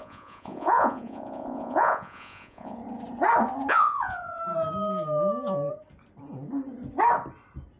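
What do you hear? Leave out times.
Senior wire-haired miniature dachshund howling over and over: about six howls, each opening with a sharp yelp and sliding down in pitch, with short yips between. The howling is a change from its old barking, which the owners put down to anxiety, loneliness and fear at being left behind as its hearing and sight fail with a brain tumour.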